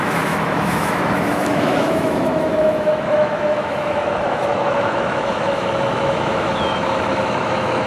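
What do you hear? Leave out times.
Steady road traffic noise.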